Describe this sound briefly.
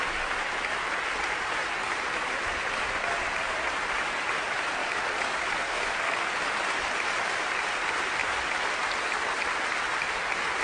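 A large audience applauding.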